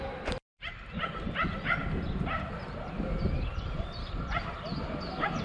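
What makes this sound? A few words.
dog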